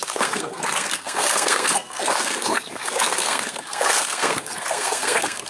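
Muddy water splashing and sloshing in a plastic basin as a plastic toy truck is swished and scrubbed through it by hand, in uneven, repeated splashes.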